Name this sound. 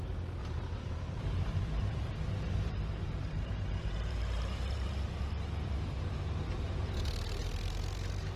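tractor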